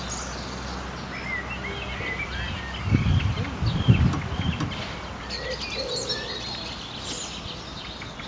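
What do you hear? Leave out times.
Songbirds chirping and singing, several short calls and warbles overlapping, with a few low rumbles now and then.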